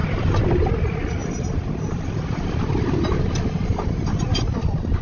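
Wind rumbling on the microphone, with a few light metallic clicks of a wheel spanner working on a truck wheel's nuts, the sharpest a little over four seconds in.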